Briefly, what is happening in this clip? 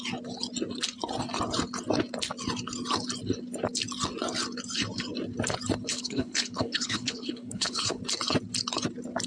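Close-up soft crunching of fluffy shaved ice (cotton ice) being chewed, a dense, irregular crackle of small crunches, over a steady low hum.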